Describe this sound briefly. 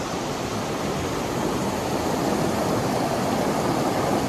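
Mountain stream rushing over rocks in shallow riffles.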